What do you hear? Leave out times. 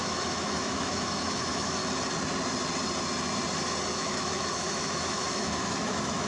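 CAT 320D excavator's diesel engine running steadily under load, loud and close.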